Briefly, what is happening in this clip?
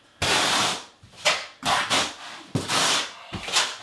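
Steel notched trowel spreading and combing thinset mortar across shower wallboard.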